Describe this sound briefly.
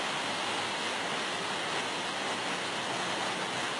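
Rainwater rushing down a long flight of steps in a steady, loud torrent.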